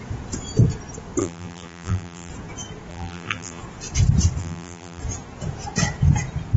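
Paintbrush stroking and dabbing wet waterproof coating onto gauze laid over a corrugated zinc roof sheet: faint bristle scratches with a few soft low thumps, more of them in the second half.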